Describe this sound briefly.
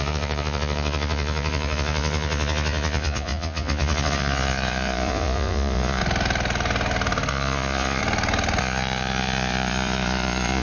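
Mini tractor engine running under load, its pitch and level rising and falling with brief dips.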